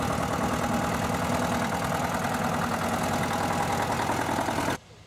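Vintage farm tractor's engine running at low speed with an even firing beat as it drives past. The sound cuts off about four and a half seconds in, and a loud, steady, high whistle starts just before the end.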